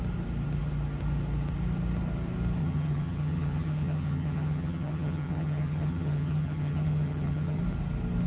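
Steady low engine and road drone of a moving vehicle, heard from inside its cab.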